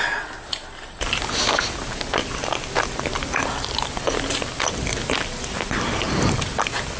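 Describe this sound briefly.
Close-up chewing of sweet potato leaves and stems, wet and crunchy, with many sharp little clicks from the mouth.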